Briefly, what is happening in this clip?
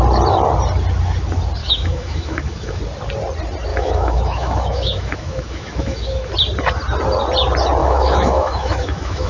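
Birds calling: scattered short high chirps.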